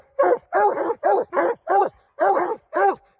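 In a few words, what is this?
hound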